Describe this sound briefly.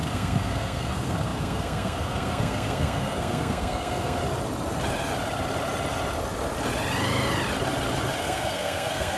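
Vehicle engine running while driving along, its pitch rising and falling several times with the throttle, over a steady rush of noise.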